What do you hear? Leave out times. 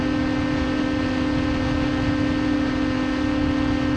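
Electric motor and propeller of a TBS Caipirinha 2 FPV flying wing running at steady cruise throttle: a constant buzzing whine that holds one pitch, with a rough rushing noise underneath.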